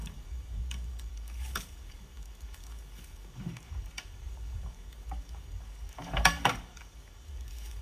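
Scattered light knocks and rustles of a plastic water jug being handled among dry leaves, with a louder clatter about six and a half seconds in, over a steady low rumble.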